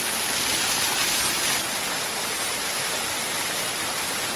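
Steady rushing of a waterfall, a hiss of falling water, a little louder for the first two seconds.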